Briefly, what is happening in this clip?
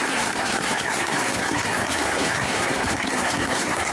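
Audience applauding steadily: a dense patter of many hands clapping that starts suddenly and carries on at an even level.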